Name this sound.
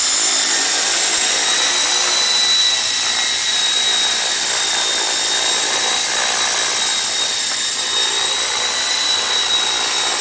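RC helicopter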